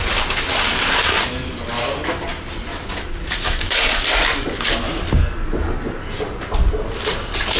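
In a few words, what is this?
card pack wrapper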